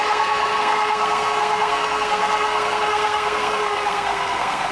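White Westinghouse WVCP-8000 VHS player rewinding a cassette at high speed: a steady whir of the reel drive and spinning tape reels, its pitch sagging slightly near the end as the rewind nears the start of the tape.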